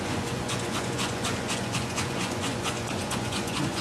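Felting needle tool stabbing repeatedly into wool on a burlap-covered felting pad: faint, even ticks about four times a second.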